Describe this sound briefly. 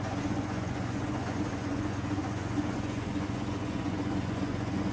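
Steady drone of an engine running.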